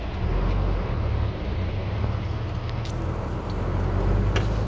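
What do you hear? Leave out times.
Isuzu truck engine running at low revs while driving slowly over a bumpy dirt track, heard from inside the cab. A few sharp knocks and rattles come from the cab over the bumps.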